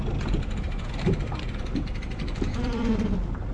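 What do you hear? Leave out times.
Small boat's motor running steadily at low speed with a buzzing hum, under wind and water noise, while the boat moves slowly across the water.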